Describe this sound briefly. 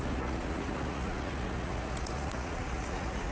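Busy city street ambience: a steady rumble of traffic mixed with the voices of passing pedestrians.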